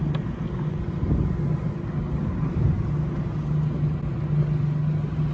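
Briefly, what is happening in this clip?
A boat's engine running steadily at idle, a constant low hum with water and wind noise around it.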